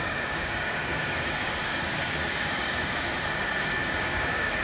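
Twin-engine jet airliner taxiing, its turbofans at idle: a steady rushing noise with a thin high whine, growing slightly louder as it approaches.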